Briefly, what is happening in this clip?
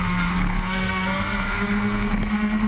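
Racing kart engine running hard, heard from a camera mounted on the kart. Its pitch drops and climbs again several times as the driver slows for corners and accelerates out.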